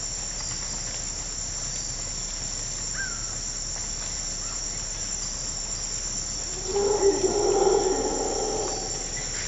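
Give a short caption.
Steady high-pitched chorus of insects singing, with a few faint short bird chirps.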